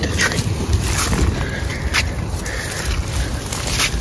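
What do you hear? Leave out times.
Wind rumbling on a phone microphone while walking through woods, with irregular footfall and handling knocks and brief faint whispers.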